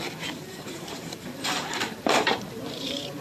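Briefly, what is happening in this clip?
Handling noise as items in a cardboard box are picked up and moved: three sharp knocks.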